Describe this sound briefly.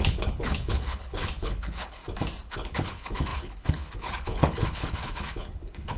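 Large bristle brush scrubbing thin, watery paint onto a stretched canvas in rapid back-and-forth strokes, the bristles rubbing and scratching on the canvas weave.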